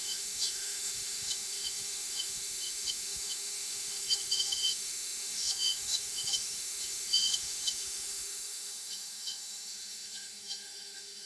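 CNC milling machine cutting a lithophane, with its spindle running and a small end mill engraving a white disc: a steady hum under scratchy cutting noise with frequent small crackles. About eight and a half seconds in, the low rumble drops out and the sound grows quieter, though the hum and crackles go on.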